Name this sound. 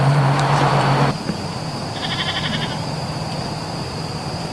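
livestock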